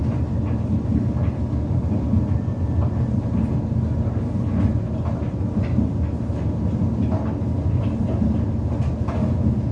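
Samsung front-loading washing machine in its wash tumble: the drum turns with a steady low rumble while sudsy water sloshes against the door glass, with scattered light clicks and splashes.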